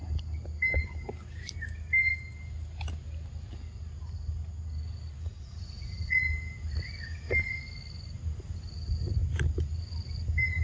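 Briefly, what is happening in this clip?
Outdoor ambience: a steady high-pitched insect drone.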